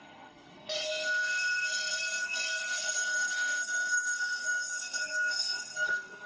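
Steel wheels of a passing tramcar squealing loudly against the rails, a shrill sound of several steady, wavering high tones that starts suddenly about half a second in and lasts until near the end.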